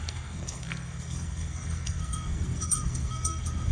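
Outdoor ambience of a grazing flock of sheep: a steady low rumble with scattered faint clicks. From about halfway through, a faint ringing tone comes and goes.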